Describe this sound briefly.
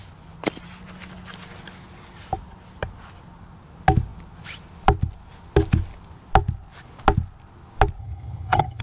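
Hatchet chopping into a dead log.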